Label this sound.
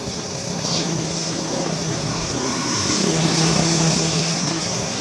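engine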